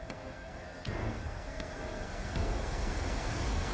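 A low, steady rumble that grows louder from about a second in, with a few faint clicks over it.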